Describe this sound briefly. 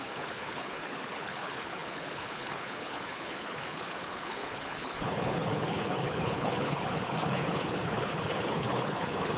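Shallow, rocky mountain river rushing over stones.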